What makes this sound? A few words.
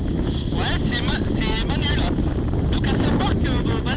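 wind noise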